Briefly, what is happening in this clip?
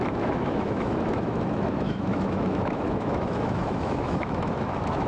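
Riding noise from a bicycle on a paved path: a steady rush of wind on the microphone mixed with tyre and road rumble, broken by brief dips.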